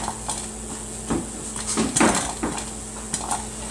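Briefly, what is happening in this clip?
Silex stovetop coffee percolator perking.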